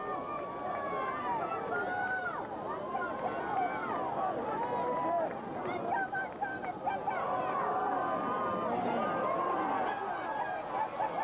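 Football game crowd: many voices shouting and calling out at once, with no single voice clear.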